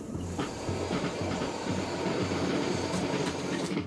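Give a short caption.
Vintage farm tractor engines running as the tractors drive past.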